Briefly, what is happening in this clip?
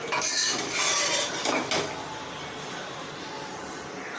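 A spoon scraping and clinking against a karahi as cooked dal is scooped out and tipped into a bowl.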